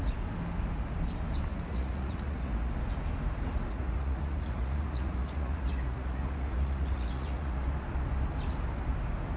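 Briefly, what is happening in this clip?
Japanese wind bells (furin) ringing continuously with a steady high tone, over low wind rumble on the microphone.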